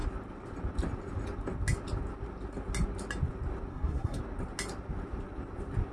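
Rice being mixed by hand on a stainless-steel plate: faint, scattered clicks and taps of fingers against the metal, about half a dozen sharp ticks spread over several seconds.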